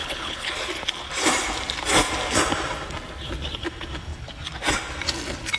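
A person slurping and chewing thick rice noodles, with four short, sharp slurps between about one and a half and five seconds in.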